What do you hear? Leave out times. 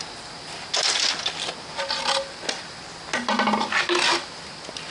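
Bamboo slats and strips clicking, clacking and rustling as they are handled and tied onto a bamboo coop wall. The clacks come irregularly.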